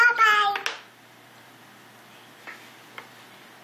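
A baby's high voice says two syllables, "bye-bye", each falling in pitch, in the first second; a couple of faint taps follow later.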